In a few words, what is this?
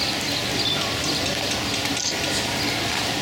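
ambience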